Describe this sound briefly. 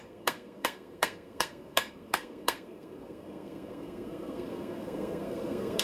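Hand hammer striking a glowing cable Damascus blade on the anvil: drawing out the blade.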